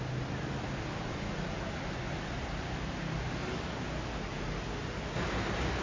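Steady loud rushing noise with a low hum underneath, its character shifting slightly near the end.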